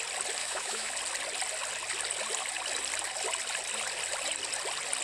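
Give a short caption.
Steady sound of running water, like a babbling stream, an even splashing hiss that does not let up.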